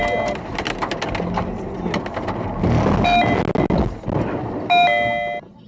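Car driving on a wet highway, heard from inside the car, with scattered clicks over the road noise. Three short tones sound about a second or less each: at the start, about two and a half seconds in, and about four and a half seconds in. The sound then cuts off to near silence just before the end.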